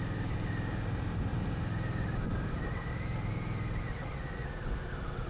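Cruiser motorcycle engine running steadily at low road speed, heard from the rider's own bike, with road and wind noise. A higher engine note rises slightly and eases back around the middle.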